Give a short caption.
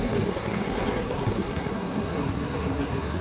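Nilgiri Mountain Railway passenger train running, heard from an open coach window: a steady rumble and rattle of the coaches, with wheels clicking over rail joints.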